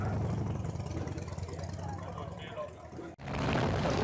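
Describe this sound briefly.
Motorcycle engines running, a steady low rumble under the chatter of people talking.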